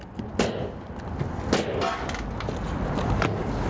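Pneumatic coil roofing nailer firing nails through an asphalt shingle into the roof deck, three loud sharp shots at uneven intervals with smaller knocks between.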